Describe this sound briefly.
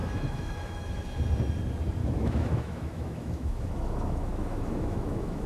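Thunderstorm: thunder rumbling low and continuously over steady rain.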